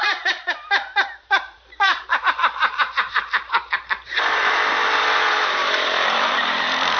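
A person laughing in rapid bursts, then, about four seconds in, an ATV's engine running with a loud, steady noise.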